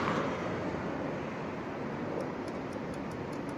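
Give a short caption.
City street traffic.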